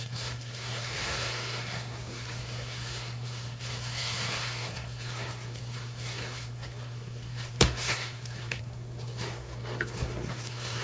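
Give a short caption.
Wet sponge scrubbing a sink basin and being squeezed in soapy lather: scratchy, crackly rubbing in uneven strokes.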